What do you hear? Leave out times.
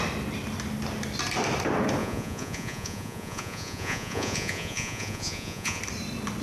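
Small metal clicks and taps from a bicycle's front wheel axle and nut being fitted by hand into the fork.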